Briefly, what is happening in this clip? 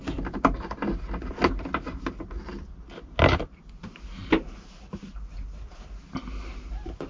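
A small Phillips screwdriver turns the screws out of a car's plastic interior dome light, making a run of small clicks and scrapes.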